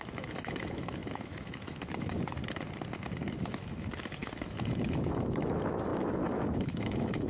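Nordic tour skates scraping and gliding over black lake ice, with many sharp clicks of ski-pole tips striking the ice. A louder rushing stretch comes about halfway through.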